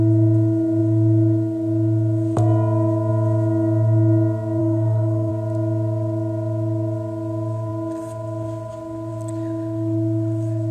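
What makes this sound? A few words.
singing bowl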